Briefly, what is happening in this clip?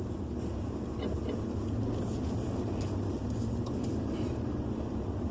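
Car engine running as the car rolls slowly, a steady low rumble heard from inside the cabin.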